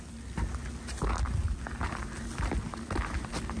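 Footsteps of a hiker walking along a wet dirt-and-gravel trail, a series of soft irregular crunching steps.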